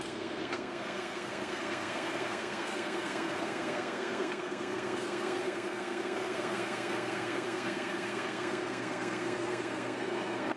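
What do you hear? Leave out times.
Large 12-speed geared-head engine lathe with a 7.5 kW motor, running with a steady mechanical hum and gear whir.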